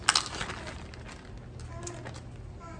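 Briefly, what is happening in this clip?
Plastic zip-top bag crinkling as it is handled.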